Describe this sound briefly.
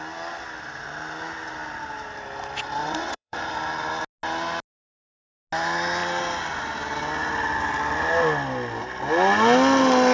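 Arctic Cat ZR600 snowmobile's two-stroke engine revving up and down again and again as the sled plows a fresh trail through deep powder.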